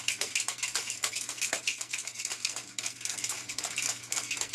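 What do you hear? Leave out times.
Plastic shaker bottle of protein powder and water shaken hard, a fast continuous rattling and sloshing broken by a few short pauses.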